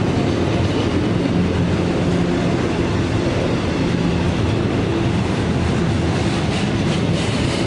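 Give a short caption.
Container freight train's wagons rolling past, a steady loud rumble and rattle of steel wheels on the rails.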